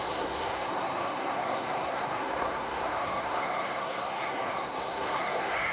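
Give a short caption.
Venezia 2400 AC professional hair dryer blowing steadily, a constant rush of air, its nozzle aimed at a plastic motorcycle engine cover to warm the double-sided tape on it.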